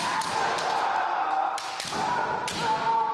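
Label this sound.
kendo sparring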